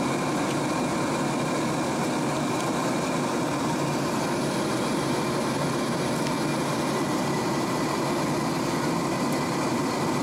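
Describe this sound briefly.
Steady cabin roar of a Boeing 767-300ER airliner at cruise: jet engine and airflow noise heard from inside the cabin, at a constant level.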